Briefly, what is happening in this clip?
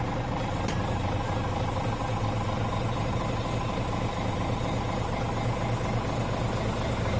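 Scania R410's inline-six diesel idling steadily, heard from inside the cab.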